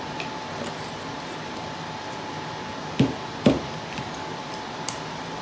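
Small clicks and taps of art tools being handled over a tabletop, with two louder knocks about half a second apart a little past the middle, as of a marker or cap being set down.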